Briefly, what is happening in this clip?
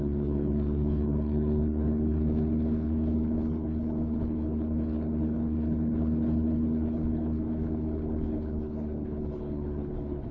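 Honda CB1300's inline-four engine running steadily at an even cruising pace.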